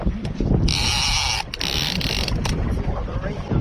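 Wind and choppy water around a small boat, a steady low rumble with wind on the microphone, broken by two short high hissing bursts about one and two seconds in.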